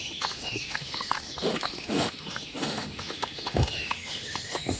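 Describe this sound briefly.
Wild boar moving in a mud wallow: irregular wet splashes, squelches and hoof knocks in the muddy water.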